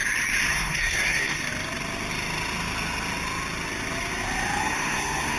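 Go-kart engine running under the driver, its pitch climbing steadily through the middle as the kart accelerates and then levelling off. Near the start there is a short loud rushing noise.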